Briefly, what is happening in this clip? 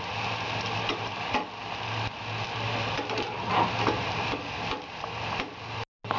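Diced potatoes sizzling in hot oil in a steel pan, with a spatula stirring them and clicking against the pan.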